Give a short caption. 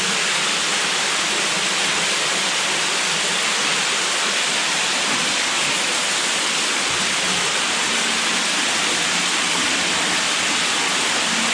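Water running and splashing steadily in a narrow cave passage: an even, unbroken rushing hiss.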